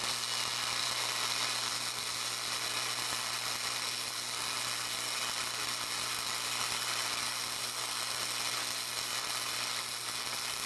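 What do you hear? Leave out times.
Wire-feed (MIG) welder laying one continuous bead, the arc crackling steadily without a break.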